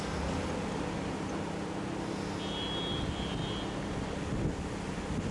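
Steady low city background rumble of street traffic, with wind on the microphone and a steady low hum underneath. A faint high-pitched whine comes in briefly around the middle.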